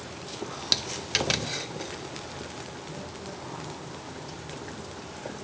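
Cooked white rice being spooned onto a ceramic plate with a serving spoon: soft pattering and a few light clicks of the spoon against the plate, clustered about a second in, with one more tap near the end.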